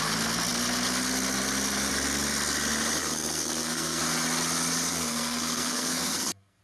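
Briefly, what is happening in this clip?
Engine of a tracked self-propelled howitzer running loud and steady as the vehicle drives, with a hiss over the low engine tone.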